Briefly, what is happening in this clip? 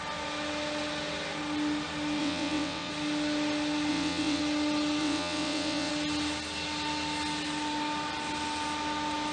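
SCM Morbidelli X200 Cell CNC machining centre running: a steady whine from the spindle head over a hissing noise.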